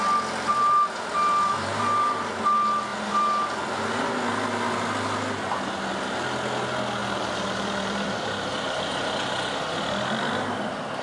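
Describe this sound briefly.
Manitou telehandler's diesel engine running and revving up and down as the machine manoeuvres.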